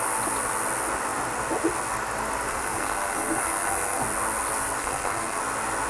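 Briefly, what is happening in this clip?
Mostly quiet, with Dominique chickens making sparse sounds.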